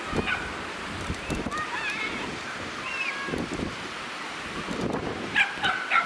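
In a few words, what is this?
gull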